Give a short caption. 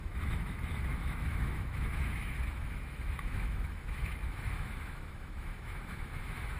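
Wind buffeting the microphone: a steady low rumble with hiss, rising and falling in gusts.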